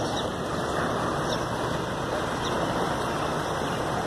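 Fast floodwater rushing steadily past: a river swollen and running in flood.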